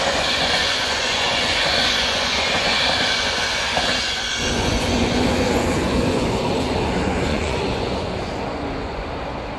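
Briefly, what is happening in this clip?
EU07A electric locomotive and its Intercity passenger coaches passing at speed, with a steady rush and clatter of wheels over the rails.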